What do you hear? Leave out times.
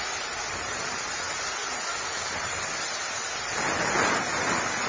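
Wet masala paste of ginger-garlic paste and chilli, coriander and turmeric powders hitting hot oil and fried onions in an iron kadhai.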